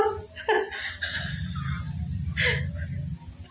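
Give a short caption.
A woman laughing in short voiced bursts.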